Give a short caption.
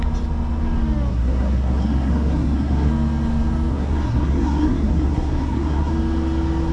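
Cat excavator's diesel engine and hydraulic pump running steadily while it digs, with a steady whine. The pitch sags briefly a few times and recovers as the hydraulics take load.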